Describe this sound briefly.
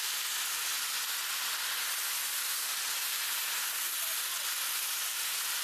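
Snow gun spraying water and compressed air into a plume of snow: a steady, high hiss.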